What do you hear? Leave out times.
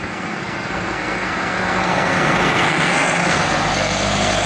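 Fiat light fire-rescue van driving past with no siren.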